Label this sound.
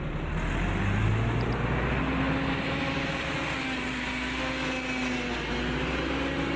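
tractor engine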